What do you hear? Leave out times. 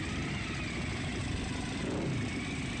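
Harley-Davidson V-twin motorcycle engine running loud and steady close by, its pitch rising and falling a few times.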